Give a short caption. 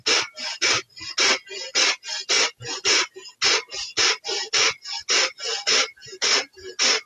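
Kapalabhati (skull shining breath).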